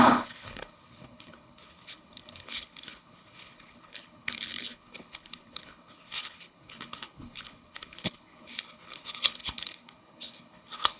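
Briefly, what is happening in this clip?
Origami paper being folded and creased by hand into a sea turtle: irregular crisp crinkles and rustles of the paper.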